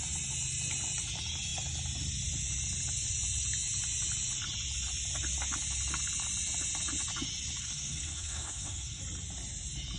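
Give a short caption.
A dog eating soft rice from a bowl: many quick, irregular wet chewing and smacking clicks over a steady hiss.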